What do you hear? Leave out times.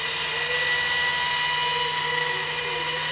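Roof Runner motor-driven four-stand roll-forming seamer running along a standing seam roof panel, its rollers folding the side lap into a 180-degree lock seam.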